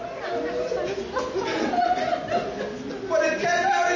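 Speech only: a man talking through a microphone and speaker system in a hall.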